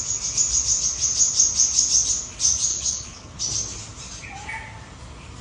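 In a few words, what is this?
insect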